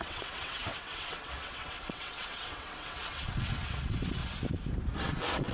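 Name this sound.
firework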